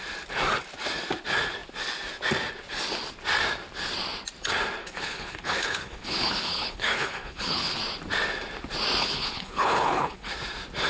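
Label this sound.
breathing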